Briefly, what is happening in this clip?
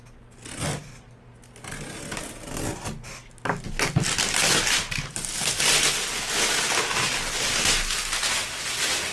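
Cardboard box being opened and handled: scraping and rustling of cardboard and packing material with scattered knocks.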